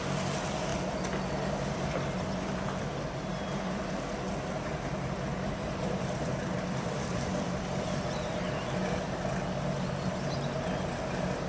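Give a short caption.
Steady low hum with an even rushing noise over it, heard from the deck of a large cruise ship under way: the ship's machinery plus wind and moving water.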